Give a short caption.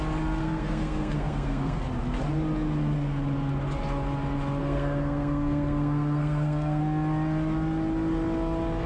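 Race car engine at speed, heard from inside the stripped, caged cabin, its pitch climbing slowly and dropping in steps a few times with gear changes.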